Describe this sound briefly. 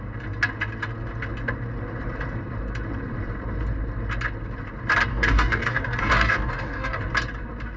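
Toyota Aygo 1.0 rally car's three-cylinder engine running hard, heard from inside the cabin, with loose gravel clattering against the underside and wheel arches.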